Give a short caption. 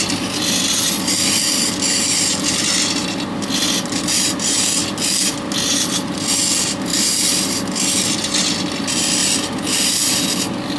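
Servo-driven homemade wooden laser turret moving: small servos whir and grind in short uneven spurts over a steady hum, with wooden parts rubbing.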